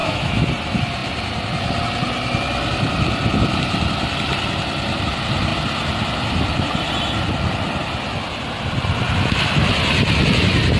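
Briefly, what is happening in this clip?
Mahindra Thar off-roader's engine running and revving.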